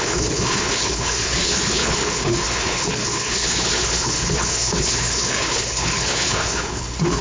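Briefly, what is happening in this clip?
A plastic spoon stirring and scraping diced ham through a thick butter-and-flour roux in a large pot while the roux sizzles steadily as it fries. A few light knocks of the spoon against the pot come through.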